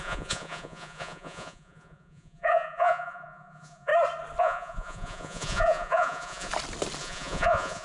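Mountain cur barking after a squirrel, about nine sharp barks mostly in quick pairs from about two and a half seconds in, some drawn out into a held note. Before the barking, footsteps crackle through dry leaves and brush.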